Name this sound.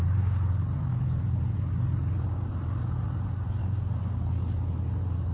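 hum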